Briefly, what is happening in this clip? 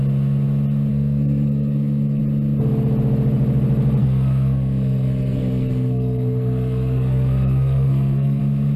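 Subaru race car's engine heard loud inside the stripped, roll-caged cabin under hard driving, its pitch holding, stepping down and climbing again as it revs through the gears.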